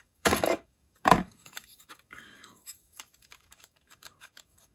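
White plastic model-kit parts handled in a cardboard box: two loud knocks in the first second and a half, then light clicks and short rustles of plastic.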